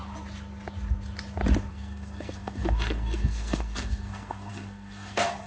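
Light scuffles and knocks of baby macaques moving about and climbing at a wall, over a steady low hum; two sharper knocks stand out, about one and a half seconds in and near the end.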